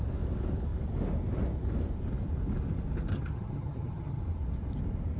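Steady low road rumble inside a moving vehicle's cabin, with a couple of faint clicks.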